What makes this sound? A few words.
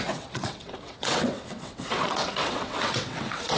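wooden box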